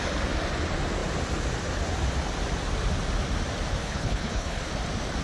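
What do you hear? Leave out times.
Steady rush of falling water from a waterfall and its rocky brook.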